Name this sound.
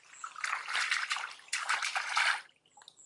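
water splashing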